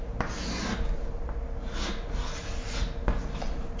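Chalk drawing on a chalkboard: scratchy strokes as a curved outline is drawn, the longest about half a second in and two to three seconds in, with a few sharp taps of the chalk on the board.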